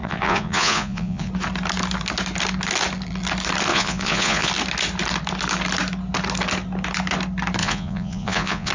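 Clear plastic toy packaging crinkling and crackling as hands tear it open and handle it, in quick irregular crackles. A steady low hum runs underneath.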